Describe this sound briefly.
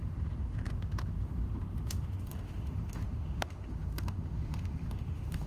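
Cat eating from a plastic dish: scattered sharp crunches and clicks of chewing over a steady low rumble.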